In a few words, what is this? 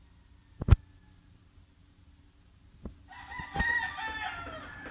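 rooster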